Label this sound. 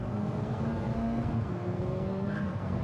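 car engine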